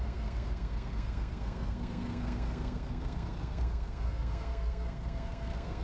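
Off-road vehicle driving over snow, heard from inside the cab: a loud, steady low rumble of engine and drivetrain.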